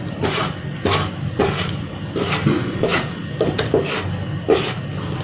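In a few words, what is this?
spatula stirring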